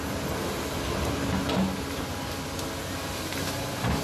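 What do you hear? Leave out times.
Doosan DX225LCA hydraulic excavator's diesel engine running steadily under working load while the bucket digs into loose soil and brush.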